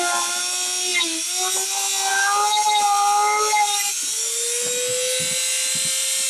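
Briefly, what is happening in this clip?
Dremel rotary tool with a cutting wheel whining as it cuts into the plastic dashboard.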